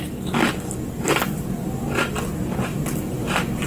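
Close-miked chewing of a tortilla chip topped with spinach artichoke dip: scattered crisp crunches, roughly one every half second to second, with quieter mouth sounds between.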